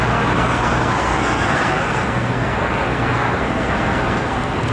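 Steady jet-engine noise of airliners taxiing at idle on the airport, an even rushing sound with a low steady hum underneath.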